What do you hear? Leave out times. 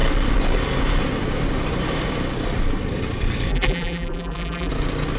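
Dirt bike's single-cylinder four-stroke engine revving up and easing off again and again as it is ridden over a rough trail, heard from on the bike itself, with several short loud knocks along the way.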